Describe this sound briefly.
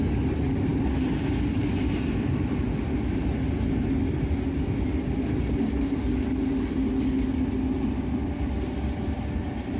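VR electric passenger trains in a station.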